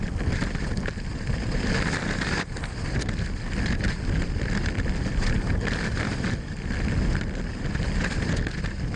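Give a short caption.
Salomon S-Lab Skate cross-country skis running fast over packed snow: a steady scraping hiss with constant fine crackling, mixed with wind rushing over the microphone.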